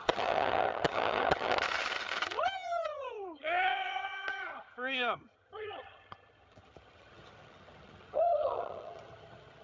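Consumer firework going off, hissing and crackling with a few sharp pops over the first couple of seconds. Then loud, high-pitched yelling and whooping, one long falling yell and a held shout, with another shout near the end.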